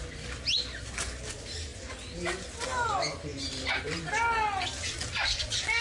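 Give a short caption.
Green parrot calling.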